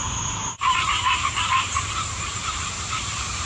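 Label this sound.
frogs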